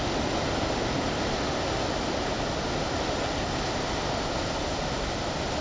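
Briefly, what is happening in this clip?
Large ocean surf breaking and rumbling in a continuous roar against a rocky shore.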